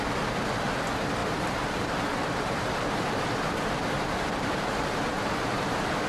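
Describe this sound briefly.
Steady rain falling, an even hiss that runs unchanged without pauses.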